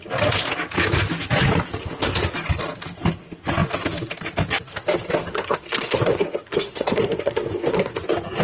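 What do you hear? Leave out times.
Plastic dome diffuser of an LED ceiling light being pried and twisted off its base by hand and with a slim tool: irregular clicks, creaks and scrapes of plastic on plastic.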